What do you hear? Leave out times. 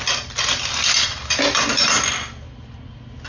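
Plastic dog-bowl parts and their clear plastic packaging being handled.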